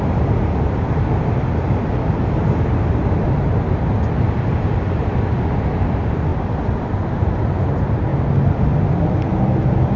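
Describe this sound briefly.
Steady low rumble of road traffic.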